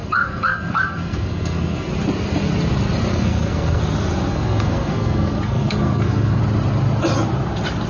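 Steady low rumble of road traffic. Three short chirps come about half a second in, and a few sharp clicks sound near the end.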